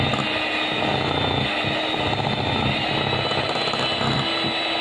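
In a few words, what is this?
hand mixer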